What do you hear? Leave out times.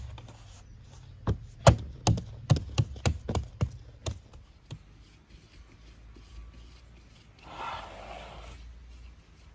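Bread dough being patted and slapped between the hands while it is shaped into a ball, a quick run of soft pats with low thumps.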